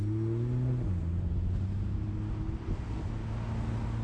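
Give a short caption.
Car engine heard through a hood-mounted camera: running low at a stop.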